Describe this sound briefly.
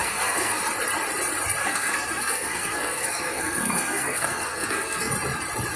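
Steady background hiss with faint sounds of someone drinking from a plastic cup in long swallows.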